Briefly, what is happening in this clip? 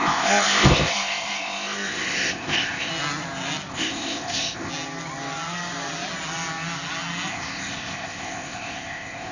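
Several 50cc two-stroke motocross bikes racing, their engines revving up and down in overlapping pitches as they accelerate and shift.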